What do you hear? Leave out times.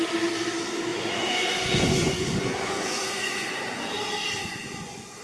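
JR East E233-series electric commuter train pulling out of a station and gathering speed past the platform. Its motors whine steadily over the rolling wheel noise.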